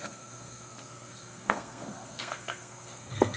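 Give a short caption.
Scattered sharp clicks and knocks as a DVD player's power-supply board and probes are handled on a workbench.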